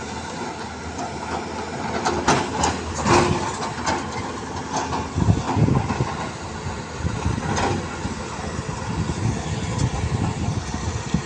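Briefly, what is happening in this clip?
A Volvo crawler excavator's diesel engine runs steadily under hydraulic load while it digs and loads. Loud clattering of rock and soil against the steel bucket and the tipper body comes in several bursts.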